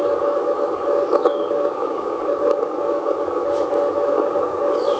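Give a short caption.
Mission RGO One transceiver's receiver hiss carrying a steady CW tone.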